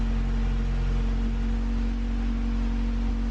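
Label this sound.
car engine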